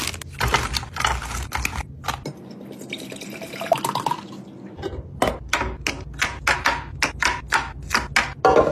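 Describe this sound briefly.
Plastic snack wrappers crinkling and rustling, with many light clicks and taps as individually wrapped snacks are dropped into a clear plastic storage bin.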